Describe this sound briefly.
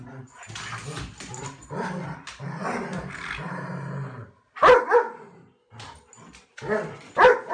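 Dogs play-fighting: loud barks in short bursts, in three main clusters, with lower growling between them.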